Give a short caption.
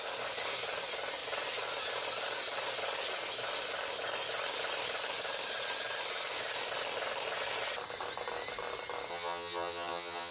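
Radio-controlled scale construction machines (skid steer loader, dozer, cable shovel, dump trucks) working in dirt: a steady mechanical whir with a fast, continuous rattle.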